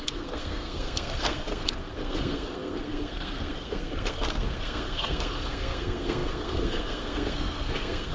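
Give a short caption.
Mountain bike rolling over a dirt singletrack trail, heard through heavy wind buffeting on the action camera's microphone, with occasional clicks and knocks from the bike over bumps.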